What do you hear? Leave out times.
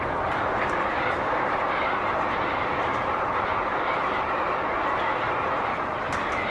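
Calgary C-Train light rail vehicle (Siemens-Duewag U2) running along the track, heard from the driver's cab: a steady rumble of wheels on rail with a steady high whine over it and a few faint clicks.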